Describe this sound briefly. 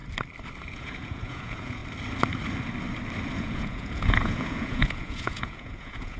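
Skis sliding and scraping over packed snow, with wind rushing over the body-worn camera's microphone and scattered sharp clicks and knocks.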